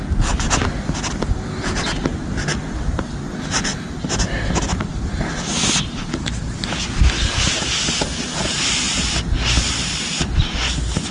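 Marker pen drawing short strokes on the vinyl of an inflated air mattress, a run of light scratchy rubbing strokes, with a few soft knocks.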